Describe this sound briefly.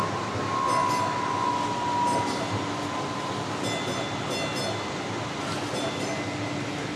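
Inside a DART Kinki Sharyo light rail train running along the line.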